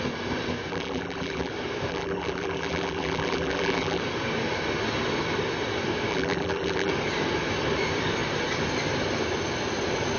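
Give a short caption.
Italian passenger and couchette coaches rolling steadily through a station, a continuous rumble of wheels on rail with thin high wheel squeal over it.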